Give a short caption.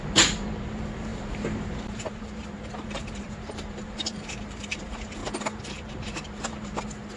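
Light metal clicks and knocks, scattered and irregular, as a camshaft and cam chain are worked into a Honda CRF250R cylinder head by hand.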